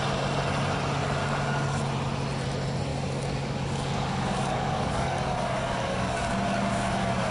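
John Deere track tractor's diesel engine running steadily as the tractor moves slowly past close by. A fainter higher whine joins in over the last few seconds.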